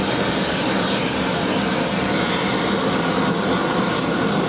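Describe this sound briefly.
Propane escaping under pressure from a wide-open spit valve and burning as a large open flame. The result is a loud, steady rushing hiss of gas and fire.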